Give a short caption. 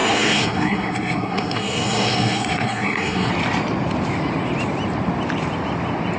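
Mute swan hissing, a defensive threat at a dog near its cygnets.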